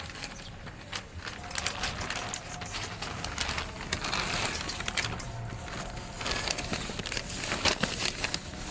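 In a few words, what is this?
plastic sheet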